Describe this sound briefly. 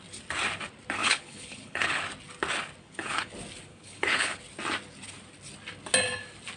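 Plastic spatula stirring powdered sugar into creamed butter in a plastic bowl: irregular soft scraping strokes.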